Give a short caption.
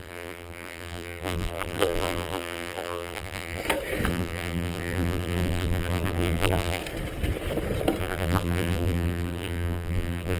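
Mountain bike ridden fast over a dirt forest trail: the tyres rumbling on the ground and the bike rattling and knocking over bumps and roots.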